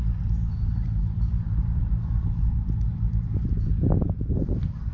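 Engine running with a steady low drone, its even humming tones unchanging throughout; a few brief louder sounds come about four seconds in.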